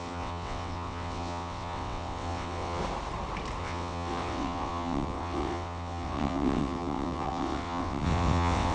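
Sea waves splashing and lapping, over the steady low hum of a motorboat's engine running. About eight seconds in, the engine grows louder.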